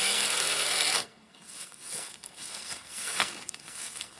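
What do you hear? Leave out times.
Power drill driving a screw into very hard pallet wood.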